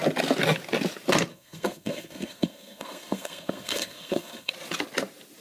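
Heat-pipe CPU cooler handled and set back into its cardboard box: a run of clicks and knocks with light cardboard and paper rustling, the loudest knock about a second in.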